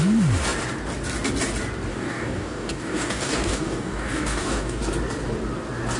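A pigeon coos twice at the very start, two short low calls that each rise and fall in pitch. After that there is only faint clicking and rustling.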